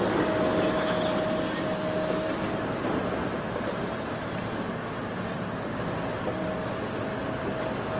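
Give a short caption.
Heavy demolition excavator's diesel engine running steadily under load as it tears down a building.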